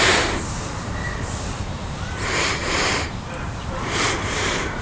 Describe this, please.
Sniffing flowers
Me smelling roses: different lengths and depths of sniffs and bird calls. Recorded with a zoom H6 recorder/ microphone on stereo. Recorded in South Africa Centurion Southdowns estate. This was recorded for my college sound assignment. Many of my sounds involve nature.
garden, roses, flower-garden, spring, birds, summer, smelling, sniffing, Flowers, field-recording, OWI, smell, nature